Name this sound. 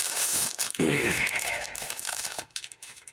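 card pack wrapper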